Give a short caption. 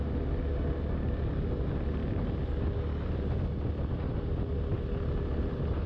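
Linhai 500 Promax ATV's single-cylinder engine running steadily under way, with no large changes in revs, over a constant rush of riding noise.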